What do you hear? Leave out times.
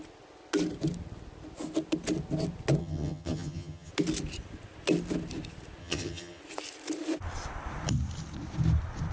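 An axe chopping into wood.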